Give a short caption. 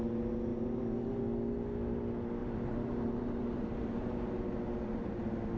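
Kawasaki Z H2 supercharged inline-four engine running under the rider while cruising and easing off, with wind and road noise rushing over the microphone.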